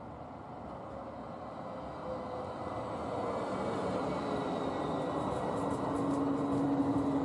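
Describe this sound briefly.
Two coupled Karlsruhe GT8-100D/M2S dual-system light-rail cars approaching along street track and rolling past, growing steadily louder.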